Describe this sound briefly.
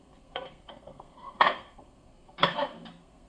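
Dish clatter.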